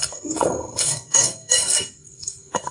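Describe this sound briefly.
Metal spoon stirring a wet mixture of beaten egg and milk-soaked bread in a glass bowl, clinking irregularly against the glass, with a few sharper clinks among softer scrapes.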